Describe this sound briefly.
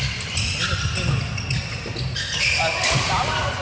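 Badminton doubles rally on a wooden court in a large echoing hall: frequent sharp racket strikes on the shuttlecock, thumping footsteps and shoes squeaking on the floor, with players' voices in the background.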